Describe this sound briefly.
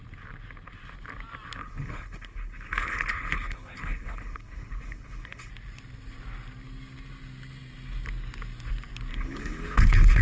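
Quad bike engines idling.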